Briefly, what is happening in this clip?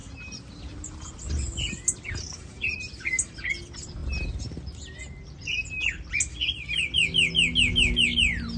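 Small aviary birds, finches and softbills, chirping and calling in scattered bursts.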